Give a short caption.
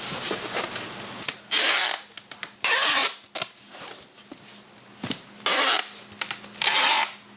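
Cooking work at a hotteok griddle: frequent scrapes and knocks over a steady hum.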